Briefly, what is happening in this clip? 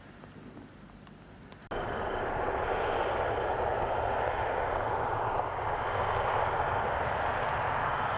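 Military Land Rover Defender utility vehicles driving on a gravel track, their diesel engines running steadily and their tyres crunching over the gravel.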